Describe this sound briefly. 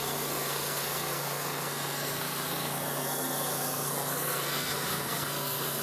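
Sewer jetter running at pressure: a steady engine drone with a constant rushing hiss of high-pressure water from a quarter-inch Warthog rotating nozzle jetting inside a 3-inch roof vent stack.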